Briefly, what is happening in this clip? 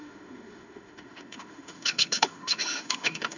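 Small metallic clicks and clinks of a steel brake cable and mechanical disc brake caliper being handled: a few scattered clicks.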